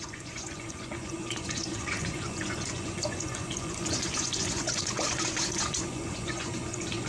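Kitchen faucet running onto a small aluminum soda can and into a sink, water splashing as the can is rinsed out. The splashing is busiest in the middle and settles to a steadier stream about six seconds in.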